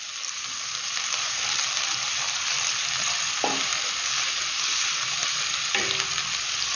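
Sliced onions sizzling in hot oil in a kadai, stirred with a wooden spatula: a steady frying hiss with a couple of faint knocks.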